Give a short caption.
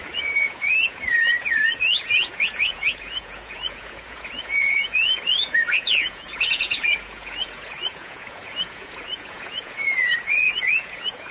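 Birds chirping and calling busily in short quick notes.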